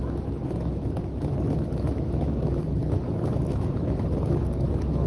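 Small wheels of a hard-shell suitcase rolling over a tiled floor while it is pulled at a walk: a steady low rumble with many faint quick clicks.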